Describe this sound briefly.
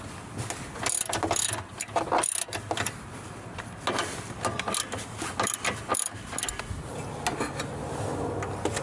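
Socket ratchet clicking in several quick runs as a 10 mm socket loosens the bolts holding a hood latch, with sharp metal clinks between runs.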